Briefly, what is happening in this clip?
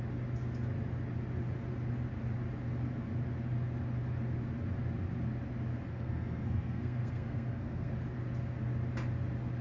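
Montgomery hydraulic elevator descending, heard from inside the cab: a steady low hum and rumble that holds even for the whole ride.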